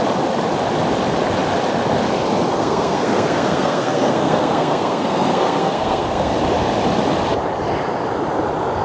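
Fast-flowing mountain creek rushing over riffles and rocks: a loud, steady rush of water. The rush turns slightly duller about seven and a half seconds in.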